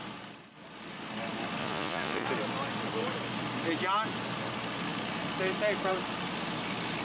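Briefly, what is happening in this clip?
Steady engine hum of idling vehicles.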